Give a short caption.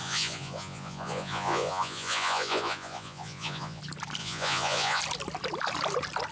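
Footsteps wading through knee-deep swamp water: irregular splashing and sloshing with each stride.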